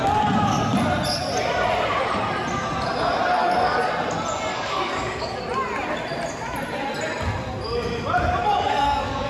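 Live youth basketball play on a hardwood gym court: the ball bouncing as it is dribbled, with voices calling out. All of it echoes in the large hall.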